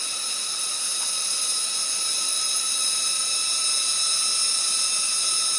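Steady high buzzing chorus of cicadas, unbroken throughout and slightly louder in the second half.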